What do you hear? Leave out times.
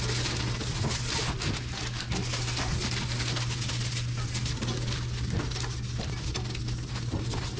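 Gloved hands rubbing and wiping a bicycle wheel's rim and tyre, a continuous rough scrubbing noise over a steady low hum.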